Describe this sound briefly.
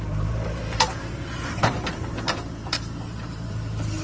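JCB 3DX backhoe loader's diesel engine running steadily under load while the backhoe digs and dumps soil.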